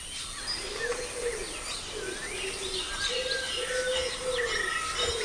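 Outdoor birdsong: many short chirps and whistled calls, with lower arching calls repeating about twice a second over a steady high tone.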